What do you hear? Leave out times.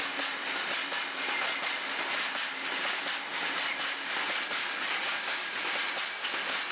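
Freight train of covered hopper wagons rolling past close by, with a steady clickety-clack of wheels over rail joints throughout.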